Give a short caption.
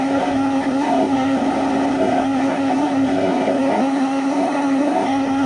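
Steady, unchanging drone at a glass lampworking torch bench: the rushing of the torch flame over a constant low hum.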